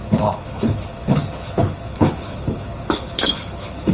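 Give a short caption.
Kitchen knife chopping through a snake turtle's body on a cutting board, cutting away the shell.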